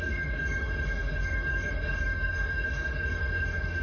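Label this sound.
crossing bell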